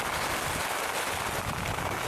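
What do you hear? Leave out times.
Skis carving at speed over hard-packed piste snow: a steady, dense crackling hiss of edges scraping and chattering on the snow, with wind rushing over the microphone of the skier-carried camera.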